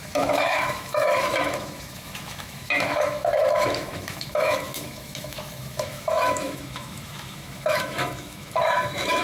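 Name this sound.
spoon stirring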